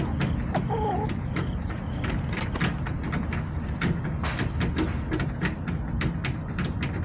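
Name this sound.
chicken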